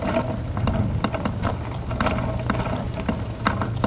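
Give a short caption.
Road bike being wheeled on foot: the freewheel ticks and loose parts rattle with each bump, and cleated cycling shoes click on the pavement, over a low steady hum of distant traffic.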